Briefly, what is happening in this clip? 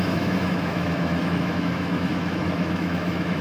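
Yanmar YH 850 rice combine harvester running while it harvests: a steady diesel engine drone together with the threshing machinery, slowly fading as the machine moves away.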